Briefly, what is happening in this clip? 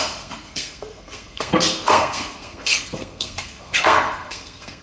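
Kitchen-counter clatter.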